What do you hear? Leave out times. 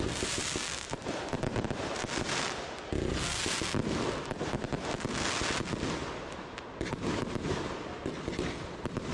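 Professional fireworks display.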